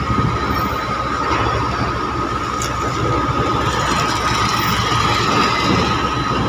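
Steady drone of cargo-handling machinery at work on a container quay: engines running with a low rumble and a constant high whine, no pauses.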